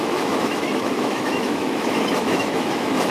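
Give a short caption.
Steady road and wind noise inside a car cruising at motorway speed.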